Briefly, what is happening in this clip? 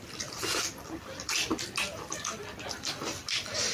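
Close-up eating sounds: chewing, lip smacking and wet mouth clicks as people eat fried chicken and vegetables with their hands, with sharp crunches scattered throughout.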